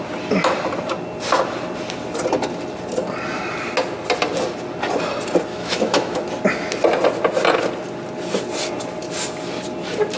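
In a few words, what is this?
impact driver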